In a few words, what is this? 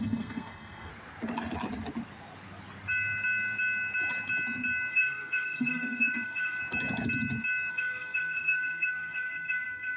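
crossing bell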